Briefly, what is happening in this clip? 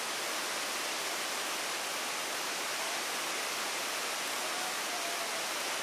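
Whitewater rapids of a river in high water, rushing steadily and evenly over boulders with no let-up.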